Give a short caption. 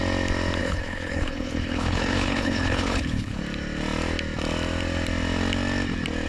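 ATV engine running under throttle on the trail, its pitch rising and falling as the throttle is worked.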